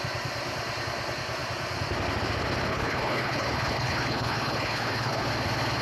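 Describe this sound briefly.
Engine-driven portable band sawmill running, its band blade sawing lengthwise through a wooden beam. The sound is steady.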